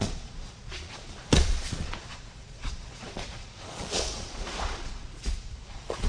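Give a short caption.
Bodies and bare feet thudding on grappling mats, with gi cloth rustling, as two people grapple fast. There are several sharp thuds.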